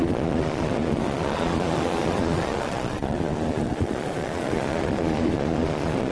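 Sea surf washing onto a sandy beach in a steady rush, with wind buffeting the microphone.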